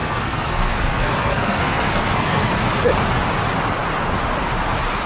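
Ocean surf: a steady rush of breaking waves that cuts in suddenly, with one brief sharp sound about two and a half seconds in.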